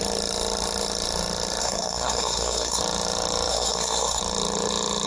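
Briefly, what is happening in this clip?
Miniature vertical Stirling engine model running steadily, its small flywheel and linkage turning with a light, even mechanical sound.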